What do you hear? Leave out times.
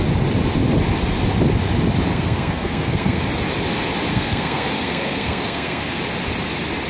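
Ocean surf breaking and washing up the beach, with wind buffeting the microphone in a low rumble.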